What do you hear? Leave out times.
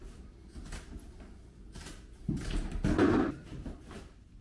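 Shears cutting through a sheet of Blanke Permat plastic uncoupling mat and its mesh.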